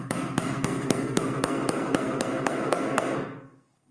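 A hammer striking nails into a painting panel, a rapid even run of about thirteen blows, roughly four a second, that dies away near the end.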